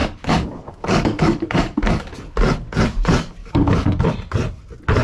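Half a fresh coconut being grated on a seated coconut scraper, its flesh rasped against the serrated metal blade in quick, even strokes, about three a second. Only the middle of the flesh is left, so the grating is nearly done.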